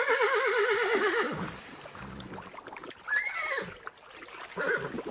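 Horse whinnying: one long, loud, quavering whinny for the first second and a half, then two shorter, quieter calls about three and five seconds in.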